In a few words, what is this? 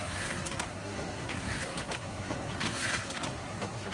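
die-cutting press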